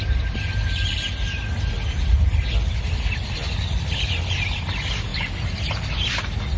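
Rural outdoor ambience: scattered short bird calls over a steady low rumble.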